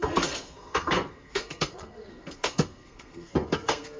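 Butcher's cleaver chopping beef on a wooden log chopping block: about ten sharp blows at an uneven pace, often two in quick succession.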